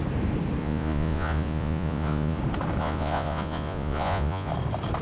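Fishing pliers and hooked lures clicking and clattering against a plastic tackle box: one click about one and a half seconds in, then a run of clatters through the middle. Steady wind rumble on the microphone underneath.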